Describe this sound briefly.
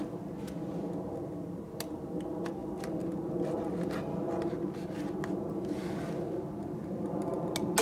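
Roofing felt being wrapped and fastened around a beehive: scattered sharp clicks and rustles of the stiff felt.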